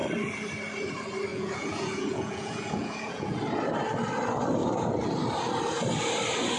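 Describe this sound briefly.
Vehicle engines and tyre noise on a winding mountain road, heard from inside a following car.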